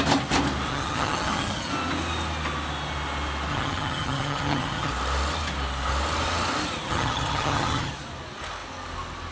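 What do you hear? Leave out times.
John Deere 544E wheel loader's diesel engine running while the loader arm and bucket are worked through the hydraulics.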